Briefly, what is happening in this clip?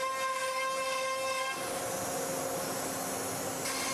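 CNC router spindle running at high speed while its bit cuts parts from a sheet of board: a steady whine with a clear pitch.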